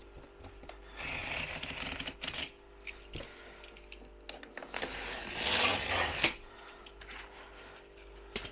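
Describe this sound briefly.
Cardboard being cut into strips by hand.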